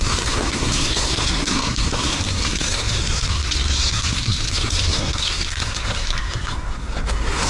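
Bicycle tyres rolling on a rough path, a steady crackling crunch with many small ticks, over a low rumble.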